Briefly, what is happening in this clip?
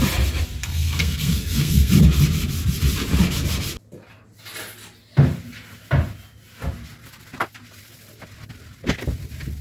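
Sponge scrubbing the inner plastic walls of a refrigerator: steady, rough rubbing strokes.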